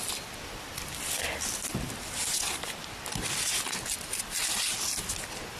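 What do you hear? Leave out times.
Gloved hands picking chanterelle mushrooms from moss: faint rustling of moss and needles with scattered small snaps and clicks as stems are pulled and handled.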